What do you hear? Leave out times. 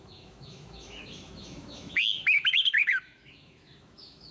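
Red-whiskered bulbul singing.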